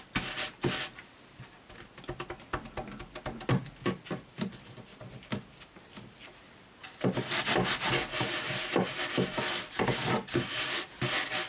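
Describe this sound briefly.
A light bristle brush scrubbing quickly back and forth over fabric speaker grille cloth, working in liquid shoe polish. The strokes come in bouts.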